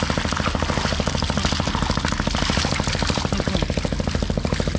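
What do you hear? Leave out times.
An engine running steadily at an even pace, with a light crackle over it.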